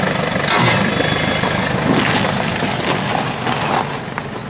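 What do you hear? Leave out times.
Mercedes-Benz GLC engine running under load as the SUV drives up a steep gravel slope: a steady low drone that rises briefly in pitch, with stones crackling and ticking under the tyres.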